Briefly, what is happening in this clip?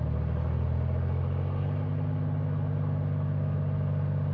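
1936 Buffalo fire engine's engine running hard while driving its 1000 gpm pump, with a steady, loud note.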